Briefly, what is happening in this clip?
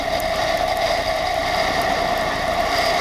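Steady rushing of air and sliding snow past a camera travelling down a groomed ski slope.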